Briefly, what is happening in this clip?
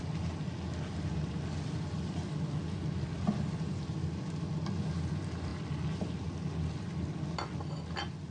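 Mutton sizzling and frying in oil in a karahi as it is stirred with a wooden spatula, with a few light knocks of the spatula against the pan.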